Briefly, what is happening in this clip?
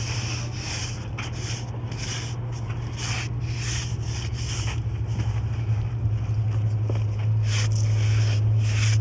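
Hand brush scrubbed back and forth over a brick wall with freshly raked mortar joints, sweeping off the leftover mortar dust in repeated rasping strokes.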